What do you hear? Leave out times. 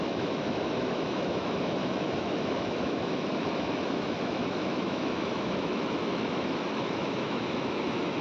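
Waterfall: water falling and splashing down in a loud, steady, unbroken rush.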